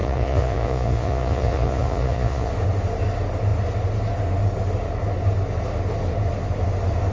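A steady low rumble, even throughout, with no rhythm, clicks or sudden events.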